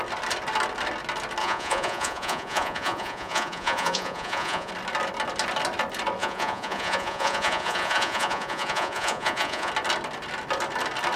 Ленинский пр-т., Москва, Россия - In the yard
In the yard. You can hear water running down the drainpipe and then dripping onto the metal roof of the visor. Snow melts, drops, warm winter. Evening.
Центральный федеральный округ, Россия, 30 January 2020